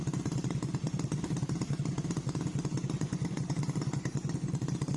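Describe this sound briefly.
Light truck's diesel engine running steadily close by, an even deep hum.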